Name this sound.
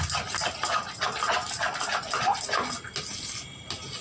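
spoon stirring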